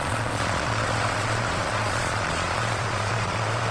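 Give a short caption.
Vintage tractor diesel engines running steadily.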